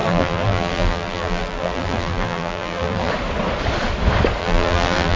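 Water rushing and splashing along the hull of a Beneteau First 40.7 sailboat under sail, with gusting wind buffeting the microphone.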